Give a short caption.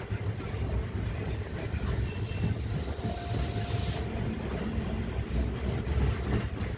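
Express passenger train running at speed, heard from the doorway of a coach: a steady rumble of wheels on the rails with clickety-clack over the rail joints.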